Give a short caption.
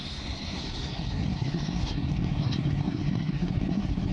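An engine-driven homemade circular sawmill running steadily, its large blade sawing a mahogany beam.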